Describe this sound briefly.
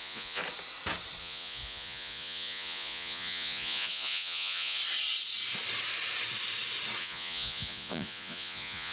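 Cordless drill boring through the wooden end of an acoustic guitar.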